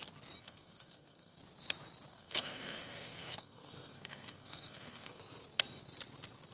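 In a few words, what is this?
insects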